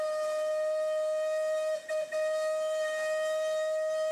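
Steam whistle of BR(S) Rebuilt Light Pacific 4-6-2 no 34046 Braunton blowing a long, steady single-note blast, broken briefly about two seconds in and then sounding again.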